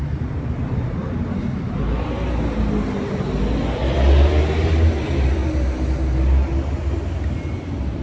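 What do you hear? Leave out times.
A motor vehicle driving past on the street.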